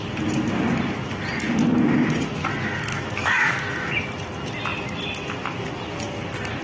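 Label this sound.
budgerigar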